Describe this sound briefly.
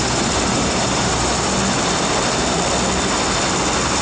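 MTR M-Train (Metro-Cammell electric multiple unit) running through a station without stopping.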